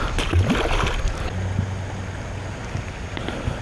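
Handling noise from fishing gear: a few sharp clicks and knocks, the loudest with a dull knock about half a second in, as the baitcasting rod and reel and a soft plastic worm are handled. A faint steady outdoor background runs underneath.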